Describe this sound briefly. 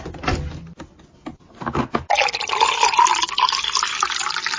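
Close household handling sounds: plastic packaging rustling, and items knocking into a plastic bin, against a plastic tissue box and onto a shelf, as plastic bottles are set down.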